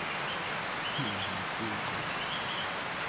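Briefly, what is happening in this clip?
Steady high insect drone with a few short bird chirps over it, and a handful of sharp metal clinks from a spoon against a cooking pot and plate.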